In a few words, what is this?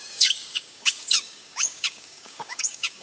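monkey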